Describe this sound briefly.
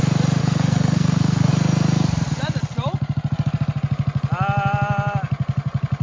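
Small gas engine of a tracked motorized snowboard running under throttle, its sound sagging and picking up again a few times. This machine only reaches about half speed before it bogs out, which the owner suspects is the choke or a fault left by earlier wiring damage.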